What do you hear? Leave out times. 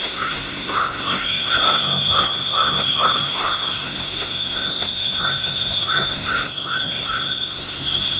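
Night chorus of crickets and other insects.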